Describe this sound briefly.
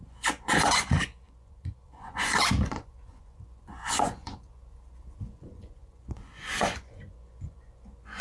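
Victorinox 8-inch chef's knife slicing through raw butternut squash and meeting a wooden cutting board.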